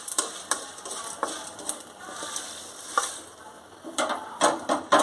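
Spatula stirring dried red chillies roasting in an aluminium kadai: irregular scrapes and sharp clicks against the pan, busier near the end.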